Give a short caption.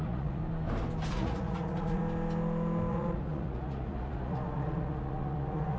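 Race car engine heard from inside the cabin, running hard throughout.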